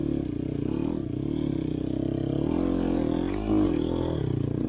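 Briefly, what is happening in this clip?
Off-road dirt bike engine revving up and easing off again and again as it is ridden.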